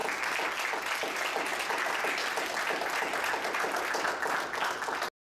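Audience applauding at the end of a poetry reading, a dense steady clapping that cuts off suddenly about five seconds in.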